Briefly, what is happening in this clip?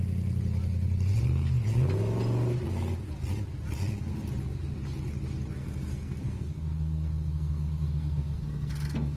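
Off-road vehicle engines.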